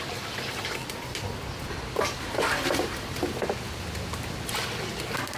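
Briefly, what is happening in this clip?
Chickens clucking in the background, with short scattered calls.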